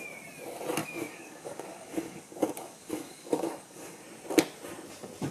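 Scissors cutting through quarter-inch foam-backed vinyl boat flooring: a series of short snips, roughly one every half second to a second, the sharpest one about four and a half seconds in.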